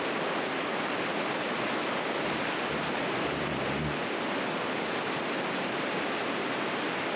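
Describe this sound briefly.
Ocean surf breaking on a beach: a steady, even wash of noise.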